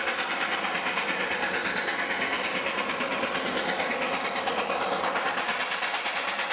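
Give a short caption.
GWR Castle class four-cylinder 4-6-0 steam locomotive 5029 Nunney Castle approaching with its train.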